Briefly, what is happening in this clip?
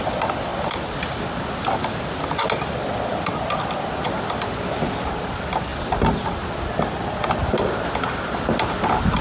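Screwdriver and small screws being worked against the metal housing of an automatic float valve: scattered small metallic clicks and ticks at irregular intervals.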